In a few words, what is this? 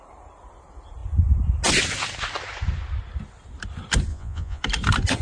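rifle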